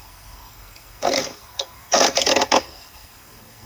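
Pencil scratching on a length of sawn timber as it is marked up against a handsaw blade: one short stroke about a second in, a brief one just after, then a quick run of strokes around two seconds in.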